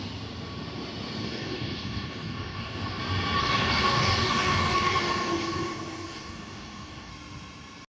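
Intercity 2 double-deck train with a Class 147.5 electric locomotive passing close by: a steady rumble of the coaches that is loudest as the locomotive goes past about three and a half seconds in. A few steady whining tones from it sink slightly in pitch as it passes, then the sound fades and cuts off suddenly near the end.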